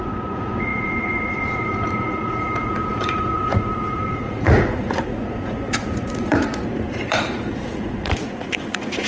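Two steady modem carrier tones from a telephone handset's earpiece: a lower tone, joined about half a second in by a higher one, the 300 bps Bell 103 modem handshake. About four and a half seconds in comes a loud knock as the handset is seated in a wooden acoustic coupler, and the tones fade. Several sharper clicks and knocks follow as the wooden box is handled and shut.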